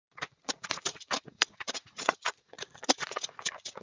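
Metal bar clamps being loosened and taken off freshly glued wooden trays: a fast, irregular run of clicks, clanks and knocks as the clamp jaws slide on their bars and the clamps and wood pieces are handled.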